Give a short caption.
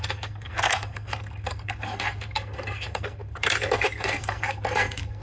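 Plastic shape blocks clattering and rattling as they are pushed through the shape-sorter holes of a plastic toy bus and drop inside. They come in irregular bursts of knocks and rattles.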